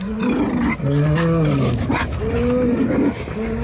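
Jindo dogs growling and grumbling as they play-wrestle, in a chain of about four drawn-out pitched calls that rise and fall, each lasting half a second to a second.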